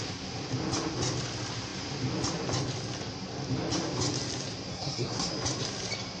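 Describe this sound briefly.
Tea pillow-pack packaging machine running.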